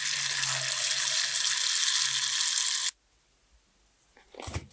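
Yoghurt dough frying in hot vegetable oil: a dense, steady sizzle and bubbling that cuts off abruptly about three seconds in. A short soft thump follows about four and a half seconds in.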